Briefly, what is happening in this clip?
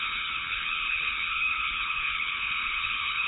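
A dense evening chorus of calling animals, high-pitched and unbroken, holding one steady level throughout.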